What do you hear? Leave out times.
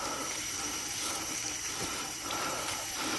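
Forest ambience of wild animals.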